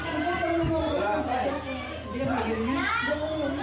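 Several voices of adults and children talking over one another at the same time; no single speaker stands out.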